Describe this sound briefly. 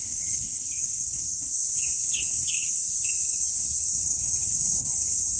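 Forest ambience: a steady high insect chorus with songbirds chirping in short phrases throughout, over a low rumble.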